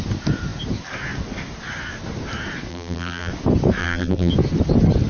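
A bird calling again and again in a run of short calls, over a low rumble that grows louder in the second half.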